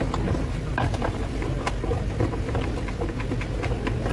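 Light clicks and taps of plastic parts and a hose being handled and fitted inside an opened espresso machine, with one sharper click about a second in.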